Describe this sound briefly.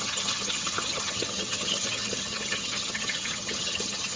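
Breaded chicken pieces frying in oil at medium heat: a steady sizzle without spattering, while a fork turns the pieces over.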